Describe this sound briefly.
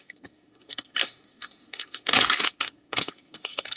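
Foil trading-card pack being torn open and its wrapper crinkled.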